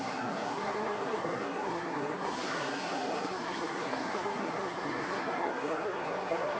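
Singapore MRT C751B train running, heard from inside the car: a steady rumble of wheels on rail and running gear. A faint steady whine comes in near the end.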